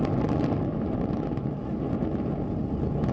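Continuous deep rumble of two concrete high-rise towers collapsing in a controlled explosive demolition, with a few sharp cracks through it.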